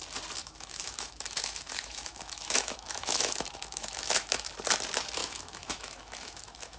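Clear plastic packaging of a letter banner crinkling as it is handled and opened, in irregular crackles and rustles that are loudest in the middle.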